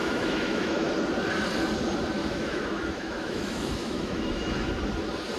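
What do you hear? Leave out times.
Air-ambulance helicopter running on the helipad: a loud, steady turbine whine over rotor and engine roar, with no change in pitch.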